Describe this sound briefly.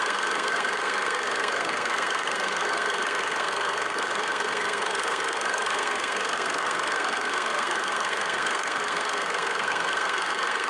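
Steady whirring hum of an 8mm film projector running, with an unchanging high tone.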